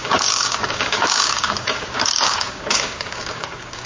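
Hand ratchet wrench clicking in repeated back-strokes, about one a second, as a nut is tightened on a track cog wheel's shaft. The strokes die away about three seconds in.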